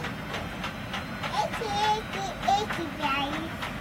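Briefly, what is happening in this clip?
A young child's short vocal sounds come a few times over a steady background noise with rapid, even ticking.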